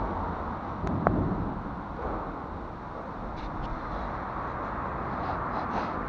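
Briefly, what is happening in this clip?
Steady road traffic noise from the flyover overhead.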